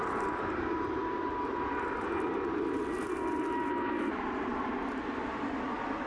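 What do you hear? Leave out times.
Korean Air Boeing 787-9 Dreamliner's twin turbofan engines at takeoff power as the airliner climbs out overhead with its gear down.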